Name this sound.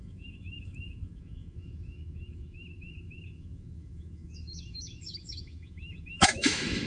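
rifle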